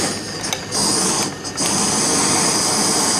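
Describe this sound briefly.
Kitchen gas blowtorch flame hissing steadily as it caramelizes the sugar topping of a crème brûlée, with a few short dips in level.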